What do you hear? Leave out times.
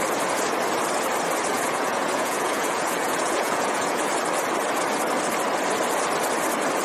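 Fast, shallow mountain stream rushing and splashing over boulders: a steady, unbroken rush of water.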